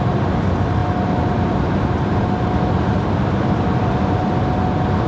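Road noise inside a moving camper van: a steady rumble of tyres and engine, with a faint steady whine over it.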